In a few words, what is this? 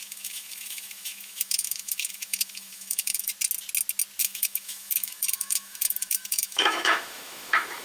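screwdriver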